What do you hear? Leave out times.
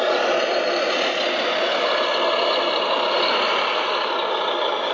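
Radio-controlled scale wheel loader working gravel: a steady mechanical whine and engine-like hum whose pitch rises and falls several times as it drives and works its bucket.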